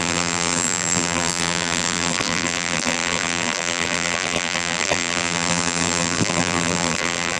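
Automated side-loader garbage truck lifting and emptying a trash cart with its arm. The truck runs steadily, and from about two and a half seconds in there is a run of sharp knocks and bangs as the cart is tipped and emptied into the hopper.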